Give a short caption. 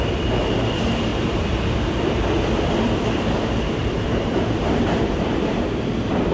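New York City subway train at an underground station: a steady electrical hum from a train standing at the platform.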